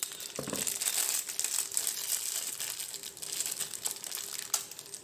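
Thin clear plastic packaging crinkling and rustling as a bag is cut open with scissors and plastic clay plunger cutters are pulled out of it, with a dull knock a little under half a second in.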